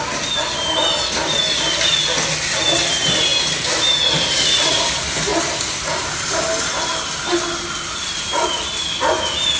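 Film soundtrack played through a home-theater speaker system: outdoor ambience with many short, high, falling chirps and dogs barking, the barks growing sharper and more frequent near the end.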